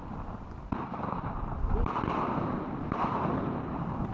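Shotgun shots, several sharp reports about a second apart, heard at a distance across the marsh.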